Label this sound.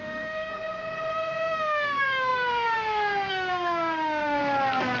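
police siren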